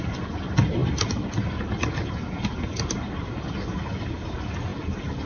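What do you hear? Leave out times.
Typing on a computer keyboard.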